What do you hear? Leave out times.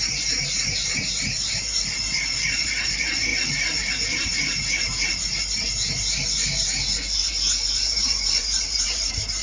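Steel chisel rubbed back and forth on a wet Makita 1300-grit Japanese water stone, a steady gritty scraping of continuous strokes. The chisel is being matted on the stone, which cuts well and sheds its own grit.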